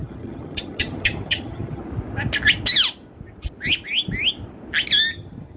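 Rose-ringed parakeet (Indian ringneck) giving a run of short, high chirps and squawks in several quick clusters, some of them rising in pitch.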